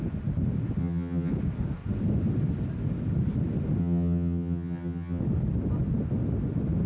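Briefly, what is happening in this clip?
Wind rushing over the camcorder microphone on a ship's open deck, a heavy low rumble.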